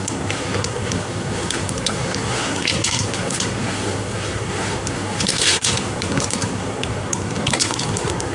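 Plastic piping bag crinkling and squelching as it is squeezed to pipe mayonnaise: a scatter of small crackles, busiest and loudest about five seconds in. A steady low hum runs underneath.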